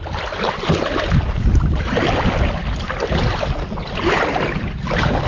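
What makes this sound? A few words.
kayak paddle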